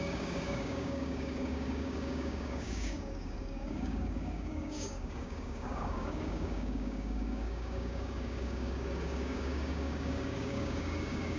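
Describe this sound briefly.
Fire engine's diesel engine running steadily as the truck pulls away and drives off, with three short hisses of air from its air brakes.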